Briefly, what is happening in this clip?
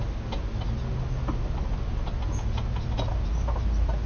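Light, irregular metallic clicks and taps as a wire hanger is handled and twisted around a motorcycle's removed front brake caliper, over a low steady hum.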